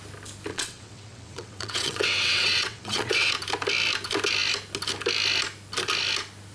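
A rotary telephone being dialled: a click, then the dial turned round and whirring back with a run of quick clicks, several times over for several digits.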